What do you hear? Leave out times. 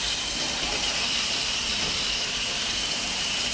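Two Capsule Plarail toy Thomas trains with wind-up motors running around a plastic track: a steady whirring buzz of their gears and wheels.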